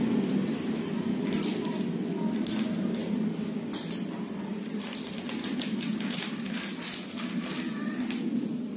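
Plastic sachet crinkling and being torn open by hand: irregular crackles and rustles over a steady low hum.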